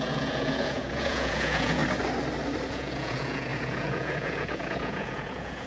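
Steady engine and road noise of a vehicle being driven.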